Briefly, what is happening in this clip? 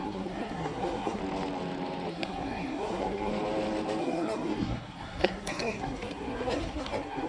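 Electric mountain bike's motor whining, its pitch rising and falling with speed, over tyre noise on a dirt trail, with several knocks and rattles as the bike goes over bumps.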